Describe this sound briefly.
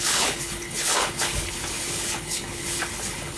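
A cooking utensil stirring vegetables in a small pan.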